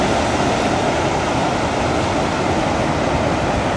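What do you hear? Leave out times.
Tidal bore surging upriver, its turbulent breaking front making a steady, low rushing of water.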